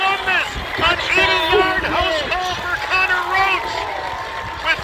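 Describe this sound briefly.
Crowd of spectators cheering and shouting, many voices overlapping, as a long touchdown run unfolds.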